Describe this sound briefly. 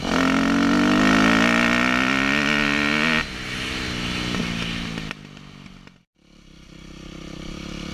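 Yamaha YZ250F's four-stroke single-cylinder engine revving up again and again as the dirt bike is ridden, with wind rushing over the microphone.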